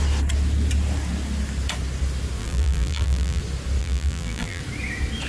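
Straight-bladed hoe (konjong) chopping into hard, very dry soil: five or six sharp strikes about a second apart, over a steady low rumble.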